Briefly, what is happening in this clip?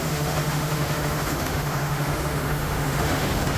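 Towboat engine accelerating hard.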